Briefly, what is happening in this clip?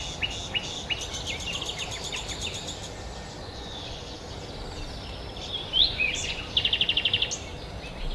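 Wild birds singing and calling outdoors: a mix of chirps, short trills and whistles from several birds, some of them overlapping, over a steady background hiss.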